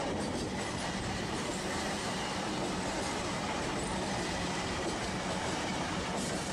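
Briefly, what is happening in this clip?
Loaded container freight wagons running past at speed, a loud, steady rush of steel wheels on rail.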